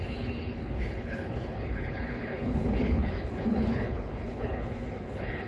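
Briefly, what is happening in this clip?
Bangkok MRT Blue Line train heard from inside the carriage while running between stations.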